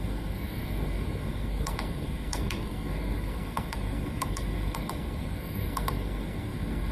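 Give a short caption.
Small slide switches and tactile push buttons on an FPGA development board being flicked and pressed: sharp, short clicks at irregular intervals, some in quick pairs.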